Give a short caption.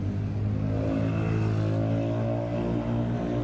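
Loud steady mechanical drone from a vehicle or train motor.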